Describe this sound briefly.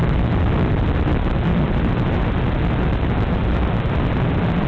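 Loud, steady, rough noise from a radio-controlled electric Formula 1 car as heard by its own onboard microphone: low chassis and drivetrain rumble with motor noise while it laps, unbroken throughout.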